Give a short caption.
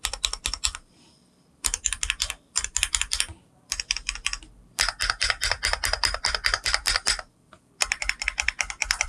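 Typing on a Keychron Q1 full-aluminium mechanical keyboard with SA-profile ABS keycaps.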